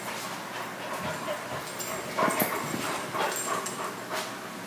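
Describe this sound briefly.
A Great Dane and a boxer puppy play-fighting: scattered knocks and scuffles of paws and bodies on the floor, with a few soft whimpers.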